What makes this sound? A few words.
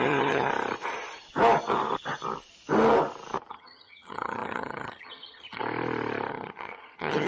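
gorilla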